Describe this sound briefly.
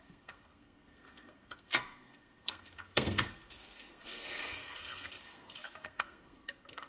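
Small clicks and taps of a metal toy cement mixer's parts being worked with needle-nose pliers and handled.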